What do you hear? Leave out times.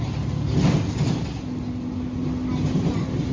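Inside a moving Alexander Dennis Enviro 400 double-decker bus: the drivetrain runs with a steady drone that drops out and returns in long stretches. Road noise rises and falls as the bus pulls away and slows, with scattered knocks and rattles from the body.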